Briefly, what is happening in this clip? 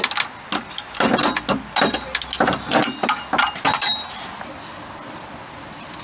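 Ratchet torque wrench on the crankshaft pulley bolt clicking as the bolt is tightened. A few sharp metallic clicks come early.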